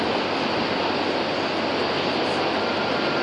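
Sentosa Express monorail train approaching along its elevated guideway: a steady rushing noise, with a faint thin whine near the end.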